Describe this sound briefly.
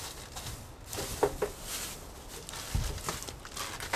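Rummaging in a portable chest fridge: its wire food basket is lifted out and handled, with irregular knocks, clinks and rattles and some rustling of packaging.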